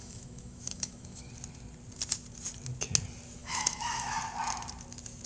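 Small plastic toy parts clicking and knocking as the panels of a Transformers figure are folded in by hand. A louder, higher-pitched sound lasting just over a second comes a little past the middle.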